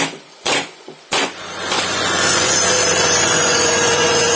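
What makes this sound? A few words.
nail gun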